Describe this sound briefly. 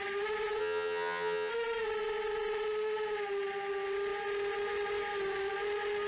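Small FPV racing quadcopter's brushless motors and 4-inch DAL 4045 props whining steadily in flight.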